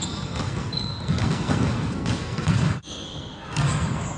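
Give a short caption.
A basketball bouncing on a wooden gym floor a few times, with short high squeaks from sneakers on the court.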